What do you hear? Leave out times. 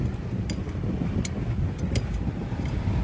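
Steady low rumble of road and wind noise inside a moving car's cabin on a highway in strong wind.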